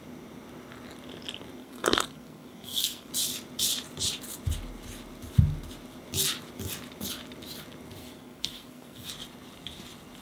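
Gloved hands squeezing and rubbing cold butter into flour and cocoa powder in a glass bowl: a run of soft, crunchy squishes and rustles a few tenths of a second apart. There is a dull knock about five and a half seconds in.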